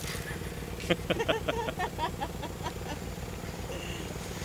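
A man laughs in a quick run of short 'ha's for about two seconds, starting about a second in, over the steady putter of a Honda 50's small four-stroke single-cylinder engine idling.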